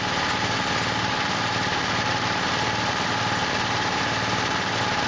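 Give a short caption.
Engine idling steadily, with a steady high whine over its rumble.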